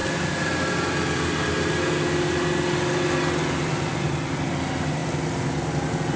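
Kubota DC-105X combine harvester's diesel engine running steadily under load, with the clatter of its header and threshing drive, as it moves through a rice field. The sound cuts off suddenly near the end.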